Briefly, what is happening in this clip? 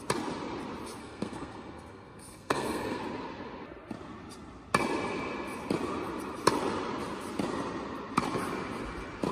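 Tennis rackets striking the ball in a fast volley exchange.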